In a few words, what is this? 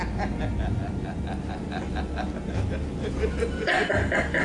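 laughter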